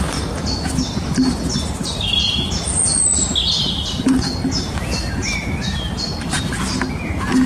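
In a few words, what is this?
songbird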